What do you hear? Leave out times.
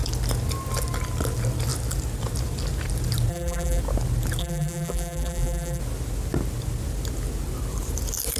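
Close-up mouth sounds of eating shredded green papaya salad: steady wet chewing with frequent small clicks and crackles.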